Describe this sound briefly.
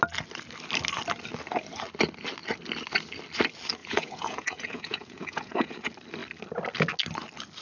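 Close-miked biting and chewing of grilled tomahawk steak: a dense, irregular run of wet mouth clicks and smacks as the meat is torn off the bone and chewed.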